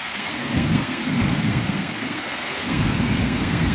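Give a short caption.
Fast-flowing water rushing: a steady hiss.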